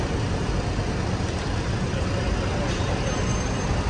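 Steady road-traffic noise of vehicles running outside a taxi rank, an even rumble with no single event standing out.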